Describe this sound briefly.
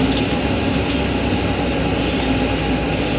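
Interior noise of a NefAZ bus under way: a steady drone of engine and road rumble.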